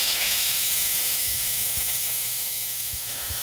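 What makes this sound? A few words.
frying food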